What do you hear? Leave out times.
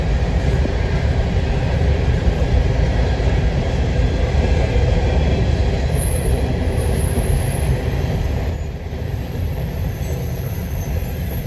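Covered hopper cars of a Canadian National freight train rolling past.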